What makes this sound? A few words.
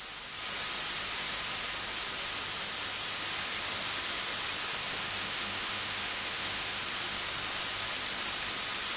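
static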